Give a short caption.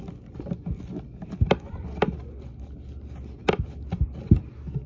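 Slime being pressed and kneaded into the strings of a racket, giving irregular sharp pops and clicks.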